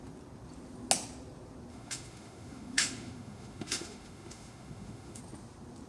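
A series of sharp clicks or knocks at uneven spacing, three loud and several fainter, over a low steady background hum.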